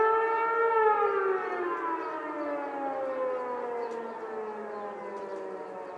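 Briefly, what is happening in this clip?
Civil defence siren wailing in a rising and falling tone during its annual test.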